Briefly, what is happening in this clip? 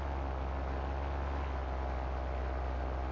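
Paramotor (powered paraglider) engine and propeller running steadily, heard close from the pilot's position with a rush of air.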